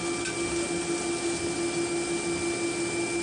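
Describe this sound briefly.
Cabin noise of a Boeing 777-200ER taxiing: a steady hum of engines at idle and cabin air, with a steady droning tone, a thinner high tone and a fast regular pulsing.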